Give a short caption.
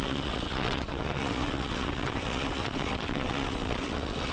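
ATV engine running while riding along a gravel trail, its note shifting up and down with the throttle, with wind buffeting the microphone.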